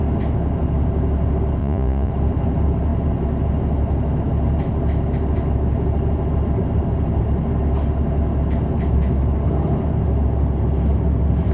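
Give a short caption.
Caterpillar C9 ACERT diesel engine of a 2003 Neoplan AN459 articulated bus, heard from on board: a steady engine hum.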